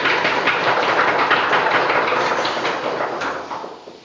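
Audience applause: a dense patter of many hands clapping that fades out near the end.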